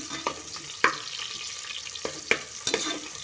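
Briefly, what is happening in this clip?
Sliced onions sizzling in hot oil with whole spices in an aluminium pressure cooker, being fried toward brown. A steady hiss runs under irregular clicks and scrapes from a metal spatula knocking against the pot as the onions are stirred.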